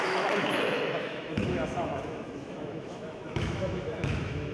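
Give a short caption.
Indistinct chatter of several voices in a large echoing room, mixed with frequent knocks and thuds.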